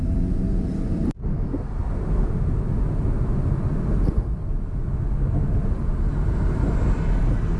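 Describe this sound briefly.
Steady road and engine rumble of a car driving through city streets, heard from inside the cabin, broken by a few sudden brief dropouts.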